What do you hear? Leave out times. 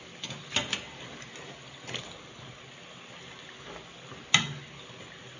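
Half cakes (kangumu dough pieces) deep-frying in hot oil: a steady sizzle, with scattered sharp clicks and knocks of a wire skimmer against the pan.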